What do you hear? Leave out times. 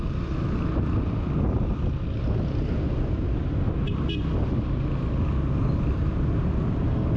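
Motor scooter riding in city traffic: a steady rumble of wind on the microphone over the scooter's engine and the surrounding traffic.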